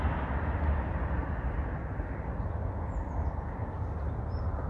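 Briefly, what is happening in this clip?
Road traffic rumbling steadily.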